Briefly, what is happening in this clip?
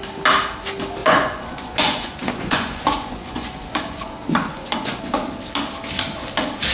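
Juggling clubs slapping into the juggler's hands as he catches and throws them.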